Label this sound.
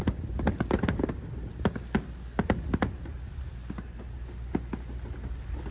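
fireworks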